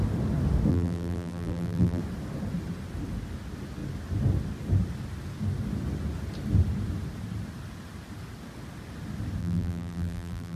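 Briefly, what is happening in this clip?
Heavy tropical downpour hissing steadily through a thunderstorm.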